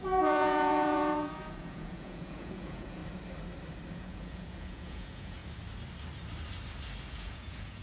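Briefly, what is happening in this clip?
ALCo WDM-3D diesel locomotive sounding its twin-tone horn.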